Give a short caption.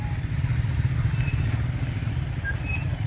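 Motorcycle engines running steadily as a line of motorcycles and pickup trucks rides slowly past on a dirt road.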